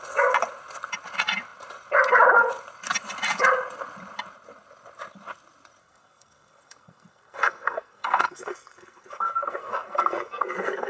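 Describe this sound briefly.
Hot water running from a samovar's tap into a glass teapot, a steady pour whose tone rises gradually as the pot fills and cuts off suddenly when the tap is closed. A few short clatters come before it.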